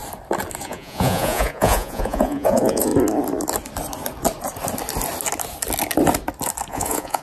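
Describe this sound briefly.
A cardboard trading-card box being torn open by hand: irregular tearing and crinkling with scattered knocks and scrapes of handling.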